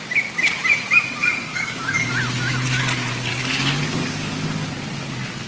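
A quick run of short, high rising-and-falling chirps mixed with sharp clicks. From about two seconds in comes a low, steady drone with a definite pitch, which rises slightly and fades out after about three seconds.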